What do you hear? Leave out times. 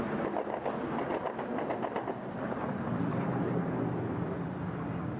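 Warplane's jet engine roaring overhead as a loud, steady low rumble.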